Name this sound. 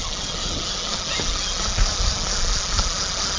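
fishing reel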